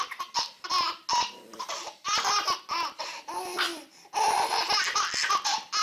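A baby laughing hard at a puppy: high-pitched squealing giggles in about three bouts, with short breaks between them.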